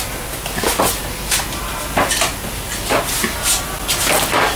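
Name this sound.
clicks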